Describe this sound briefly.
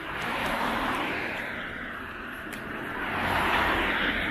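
Road traffic: two vehicles pass close by.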